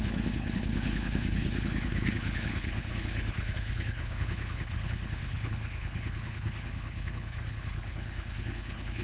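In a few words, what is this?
motorcycle engine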